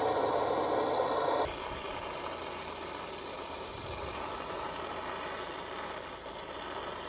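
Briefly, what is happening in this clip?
Steady rushing hiss of gas flowing in a brazing setup.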